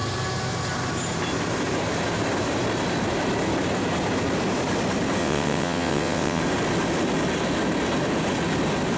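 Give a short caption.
A freight train's cars rolling past close by at speed, a steady rumble of steel wheels on the rails.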